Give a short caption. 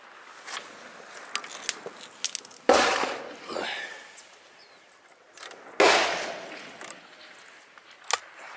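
Five shotgun shots from other guns on the range, each ending in a ringing tail, with sharp lighter clicks between them from a side-by-side shotgun's action being opened and reloaded.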